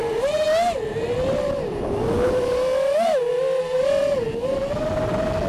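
FPV quadcopter's electric motors and propellers whining, the pitch wavering with throttle and climbing sharply about a second in and again a little past three seconds, over a low rush of wind.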